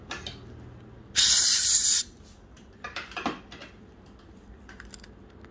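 Dental three-way air-water syringe giving one short hissing blast of just under a second, about a second in. A few softer, brief sounds come before and after it.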